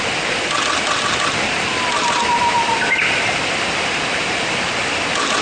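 Camera shutters firing in rapid continuous-shooting bursts: three runs of quick clicks, each under a second long, over a steady background hiss. A faint, brief whistle-like tone comes a little after the middle.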